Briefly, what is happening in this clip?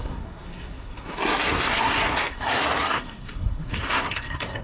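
Quick repeated blows of a metal floor-jack handle chipping packed ice from a car's wheel well, with chunks of ice cracking off and dropping onto concrete.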